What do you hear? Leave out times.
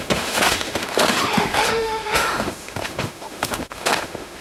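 Footsteps scuffing and crunching over rock and loose stones on a hiking trail, irregular steps throughout.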